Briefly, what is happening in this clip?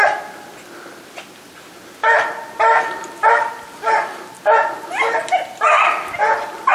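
Beagles baying while trailing a rabbit.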